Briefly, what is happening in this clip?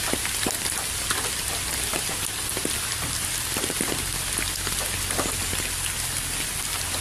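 Steady rain falling, with a constant hiss and many individual drops ticking sharply.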